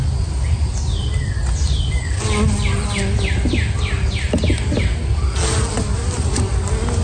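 A honeybee colony buzzing in a steady low hum around a frame lifted from an opened hive, the bees disturbed by the inspection. A quick run of high falling chirps comes through about two and a half seconds in.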